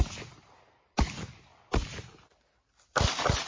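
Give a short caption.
Gunfire.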